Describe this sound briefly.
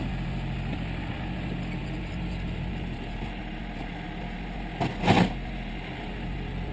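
John Deere 770 compact tractor's three-cylinder diesel running steadily as it plows snow with its loader bucket and rear blade.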